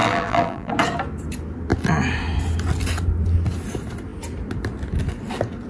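Metal scissors scraping and snipping at the packing tape on a cardboard shipping box, a scatter of small clicks and scrapes.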